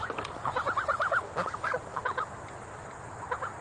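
Chickens clucking in short, repeated calls. The calls come thick in the first second and a half and grow sparse after that.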